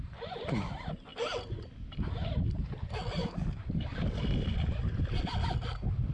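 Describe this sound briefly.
Wind buffeting the microphone in an uneven low rumble, with scattered rustles and knocks.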